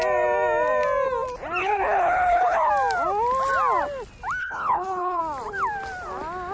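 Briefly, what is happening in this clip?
Newborn puppies crying, several at once: short, high, whining calls that rise and fall and overlap.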